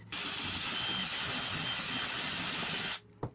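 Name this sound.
cordless drill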